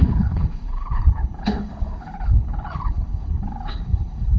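A flock of cranes calling overhead: many short calls, one after another, over a low rumble on the microphone.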